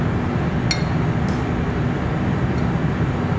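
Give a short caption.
A metal spoon clinks a few times against a Pyrex glass measuring cup and a steel bowl while scooping flour, over a steady low hum.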